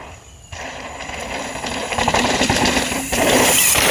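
Mountain bike riding down a sandy trail toward the microphone: tyres hissing and crunching through the sand with small rattles. It starts about a second in, grows steadily louder, and is loudest as the bike passes close at the end.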